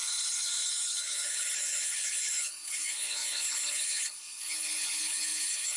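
Cordless angle grinder running with a steady whine as it strips paint and rust from the steel of a car's wheel arch. The whine dips briefly twice as the disc bites into the panel.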